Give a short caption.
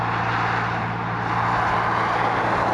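Highway traffic going by.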